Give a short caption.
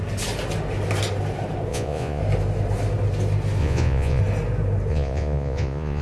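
Inside a moving Maokong Gondola cabin: a steady low hum from the ride along the cable.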